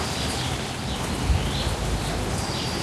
After a strong thunderstorm, I took this light rain in the garden. You can hear very quietly a siren in the background and a train horn
light, field-recording, ambience, birds, ambient, wind, rain, ambiance, garden, nature